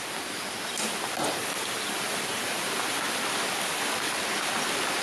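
Steady outdoor hiss with two soft clicks about a second in.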